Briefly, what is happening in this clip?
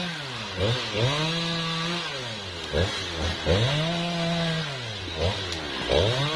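Husqvarna 395XP two-stroke chainsaw being revved in short bursts over and over as it cuts teak wood.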